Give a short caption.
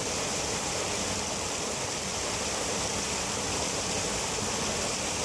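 Small creek waterfall pouring over a rock ledge and rushing through the rocky rapids below: a steady, unbroken rush of water.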